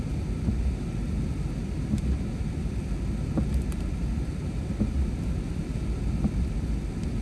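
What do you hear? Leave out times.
Inside a car driving on a rain-wet road.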